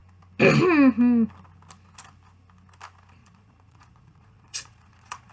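Scattered clicks of a megaminx puzzle's layers being turned by hand, with a short burst of voice about half a second in.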